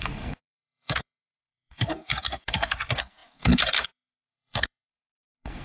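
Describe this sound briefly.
Computer keyboard typing in several short bursts of clicks separated by pauses.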